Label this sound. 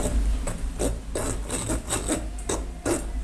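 flour sieve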